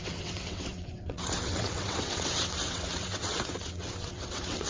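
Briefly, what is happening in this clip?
Mailer package being opened by hand, its purple wrapping rustling and crinkling as it is pulled out.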